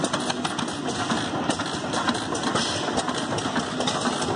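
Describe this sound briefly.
Antique stationary gas engine with twin flywheels running steadily, a fast, even mechanical clatter.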